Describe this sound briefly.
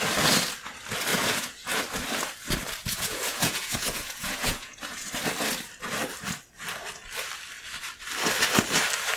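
Crinkling and rustling of a TENA disposable incontinence pant's soft nonwoven fabric and plastic-backed pad as gloved hands handle and stretch it.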